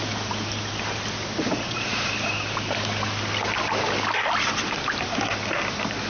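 Kayak paddling: double-bladed paddles dipping and swishing through shallow water, with drips and scattered small clicks, and one louder swish about four seconds in.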